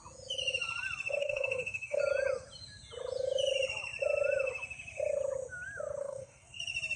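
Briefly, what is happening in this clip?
Bird calls.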